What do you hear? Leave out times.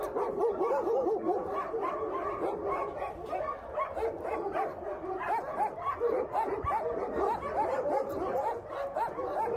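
Several dogs barking, yipping and whining at once in a continuous, overlapping chorus.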